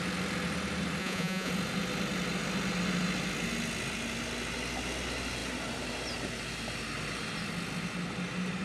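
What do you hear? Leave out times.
Diesel engines of a small dump truck and a hydraulic excavator running with a steady hum.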